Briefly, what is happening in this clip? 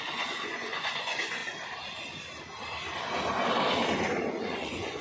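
Indian Railways passenger coaches rolling past at speed, their wheels running and clattering on the rails.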